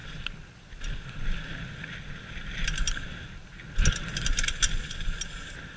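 Mountain bike running fast down a dirt forest trail: wind buffeting the microphone and tyre rumble, with the bike rattling and clicking over bumps, the clicks densest about three and a half seconds in.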